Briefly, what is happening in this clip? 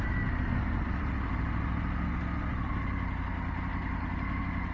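Triumph Tiger 900's three-cylinder engine running at low revs as the motorcycle slows down in traffic: a steady low rumble that eases off gradually.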